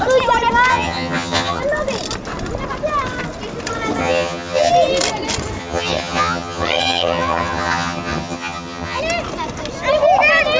On the principal square of this town, sunday afternoon, young scouts are playing.